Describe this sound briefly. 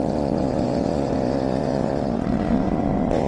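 Small motorcycle engine running while riding.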